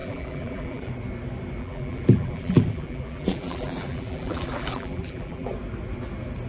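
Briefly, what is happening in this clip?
A small potted plant and other household items set down on a wooden coffee table.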